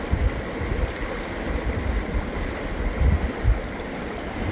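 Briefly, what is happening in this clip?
Shallow river water flowing over stones: a steady rush, with occasional low rumbles underneath.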